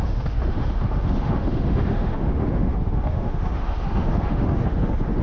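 Wind buffeting the microphone: a steady, dense low rumble with no distinct events.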